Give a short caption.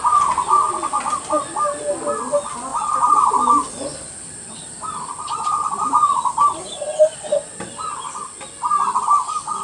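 Zebra doves (perkutut) cooing.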